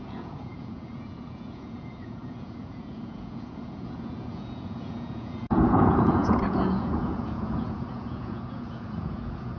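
Thunder: after a steady hiss of the storm, a sudden loud clap about six seconds in rolls into a low rumble that fades over several seconds. It is the first thunder of the storm.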